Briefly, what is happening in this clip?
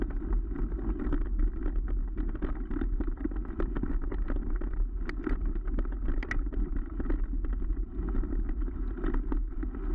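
Mountain bike riding fast over a rutted dirt track, picked up by a camera mounted on the bike or helmet: steady wind rush on the microphone and tyres rolling on dirt, with a few sharp knocks and rattles from bumps.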